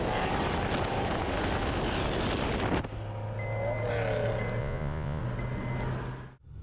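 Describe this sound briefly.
Car engine running hard as the car slides through turns.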